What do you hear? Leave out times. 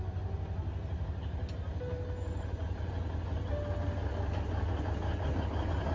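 Alishan Forest Railway diesel locomotive DL-41 pulling its train past close by.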